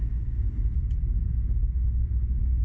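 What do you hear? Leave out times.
Car engine and road noise heard from inside the cabin.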